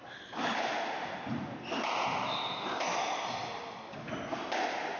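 Squash rally: the ball is struck by rackets and smacks off the court walls, about four loud hits roughly a second apart, each echoing through the hall.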